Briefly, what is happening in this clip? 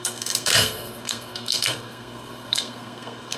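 Homemade hydraulic nut cracker pressing a black walnut.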